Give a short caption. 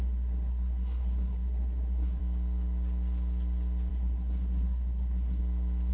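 Steady low electrical mains hum with a ladder of overtones.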